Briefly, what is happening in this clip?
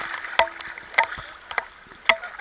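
Small waves slapping against an action camera held at the surface of shallow sea water.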